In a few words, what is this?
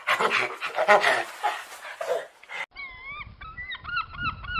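flamingo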